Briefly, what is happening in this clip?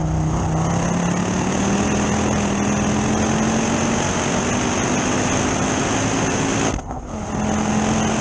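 Ford Focus ST 225's turbocharged five-cylinder engine heard from inside the cabin while it is driven hard on track. The engine note falls away under braking, steps up at downshifts and climbs again under acceleration. Brief dips in the sound mark gear changes, several times over.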